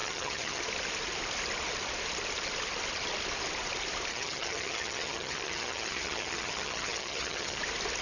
Molavenai, Lithuania, streamlet
streamlet on Molavenai mounds